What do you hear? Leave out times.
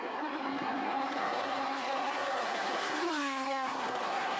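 Hill-climb racing car engine running hard at high revs.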